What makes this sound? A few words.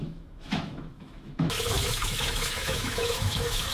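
water tap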